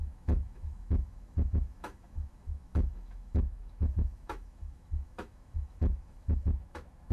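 Instrumental drum beat with no singing: deep, heavy thumps about two a second, with sharper, lighter hits between them.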